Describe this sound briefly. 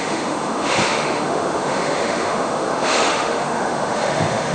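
A trail runner breathing hard.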